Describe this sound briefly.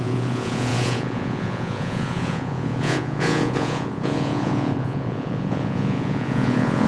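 A pack of enduro stock cars running laps on a short oval, many engines droning together.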